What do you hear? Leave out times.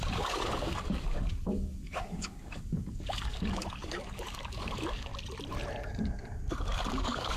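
A hooked redfish splashing at the water's surface beside a boat.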